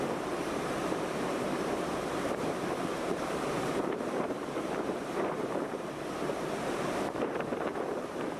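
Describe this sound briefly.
Steady rushing noise of wind over the microphone and sea water on the open top deck of a car ferry under way.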